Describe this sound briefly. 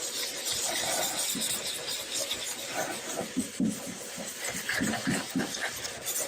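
Shop towel wiping alcohol-based dye across a quilted maple guitar top.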